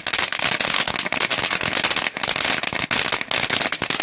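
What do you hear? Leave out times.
Small Black Cat ground fountain (the silver-stars tube of a Color Medley three-pack) burning as it sprays sparks. It makes a continuous hiss thick with sharp crackling pops.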